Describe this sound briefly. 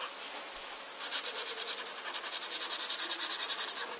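Marker pen scratching on lined notebook paper in quick back-and-forth strokes while colouring in.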